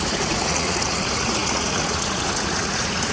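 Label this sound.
creek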